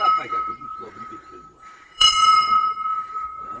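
Large rusty hanging bell being rung: the ring from a stroke just before fades, then it is struck again loudly about two seconds in, with one steady ringing note and overtones dying away.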